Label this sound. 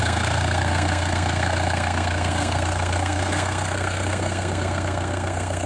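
car engine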